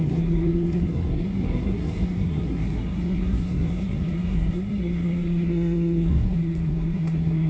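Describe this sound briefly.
Cabin noise of a Boeing 737-800 taxiing: a steady low rumble from its CFM56 engines at taxi power.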